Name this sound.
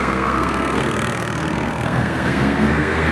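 scooter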